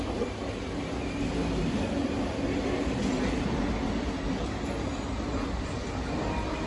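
Suburban EMU local train running, a steady rumble of wheels on track heard from aboard the moving coach, growing a little louder about one and a half seconds in.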